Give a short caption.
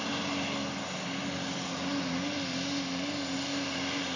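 Diesel Dodge Ram pulling truck at full throttle dragging a weight-transfer sled.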